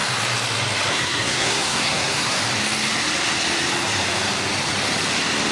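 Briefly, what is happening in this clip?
Race trucks' big diesel engines running hard as a pack passes through a corner, a dense, steady engine noise.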